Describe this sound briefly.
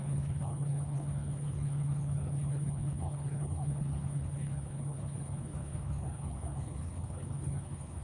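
Insects drone steadily at a high pitch over a low, steady hum.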